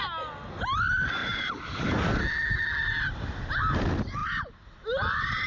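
Two girls screaming on a slingshot thrill ride: a run of about five long, high screams, several ending in a downward slide of pitch, over wind buffeting the microphone.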